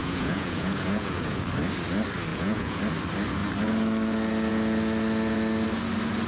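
A line of motocross dirt bike engines on the start line, revving and blipping their throttles in quick rising-and-falling bursts. About three and a half seconds in, one engine is held at a steady high rev for roughly three seconds and then drops back, as riders hold the throttle waiting for the start gate to drop.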